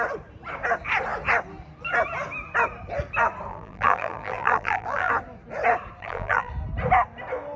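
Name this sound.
dog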